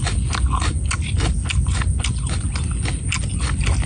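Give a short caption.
Close-up mouth sounds of a person chewing raw fish and crunching fresh red chili.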